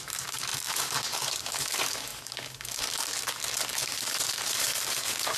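Clear plastic bag and cello-wrapped paper packs crinkling and rustling in irregular crackles as a stack of scrapbooking supplies is slid out of the bag.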